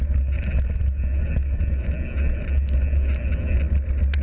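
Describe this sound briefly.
Loud, steady low rumble of a vehicle on the move, with a few scattered clicks and rattles.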